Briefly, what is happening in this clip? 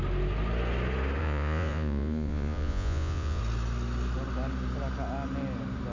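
Yamaha Mio M3 scooter's small single-cylinder engine running while riding in traffic.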